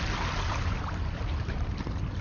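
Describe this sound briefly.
Water splashing and lapping at the shore, over a steady low rumble.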